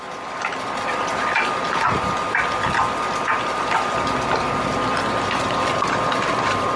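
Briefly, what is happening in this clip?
Dog licking and mouthing raw pork on a wooden cutting board.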